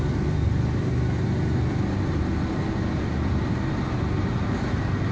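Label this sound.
printing press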